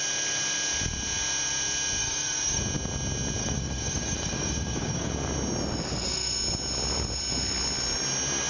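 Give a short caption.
Align T-Rex 600 ESP electric RC helicopter in flight, heard from a camera mounted on its frame. A steady high-pitched whine sits over rotor and wind noise.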